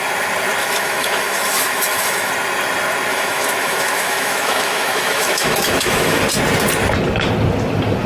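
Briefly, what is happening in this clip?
Chopped garlic and chili gently sizzling in olive oil in a frying pan, a steady hiss with many small pops and a few sharper clicks.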